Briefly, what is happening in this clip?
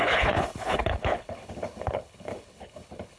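Ferret scratching and rustling as it claws and tugs at the fabric underneath a couch.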